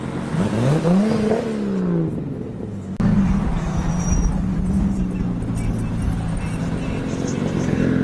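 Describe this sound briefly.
Car engines running on the road.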